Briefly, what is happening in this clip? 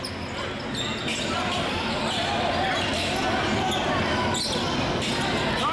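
Basketball being dribbled on a hardwood gym floor.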